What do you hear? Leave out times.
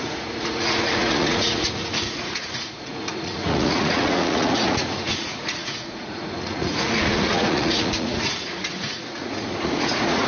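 Automatic chamfering machine for bent steel rods running.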